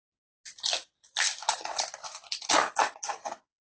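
The foil wrapper of a Digimon Card Game booster pack being torn open and crinkled, in a series of short, irregular crackles over a couple of seconds.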